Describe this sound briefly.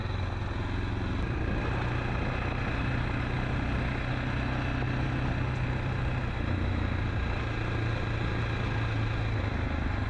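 Motorcycle engine running steadily while riding along a road, with road and wind noise; the engine note steps up and down a few times.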